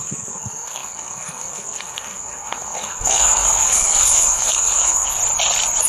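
Insects chirring in a steady, high continuous drone. About halfway through, a louder broad rushing noise joins and stays.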